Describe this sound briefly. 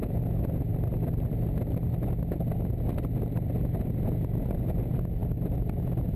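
Indian cruiser motorcycle's V-twin engine running steadily at cruising speed, mixed with wind rushing over the camera microphone.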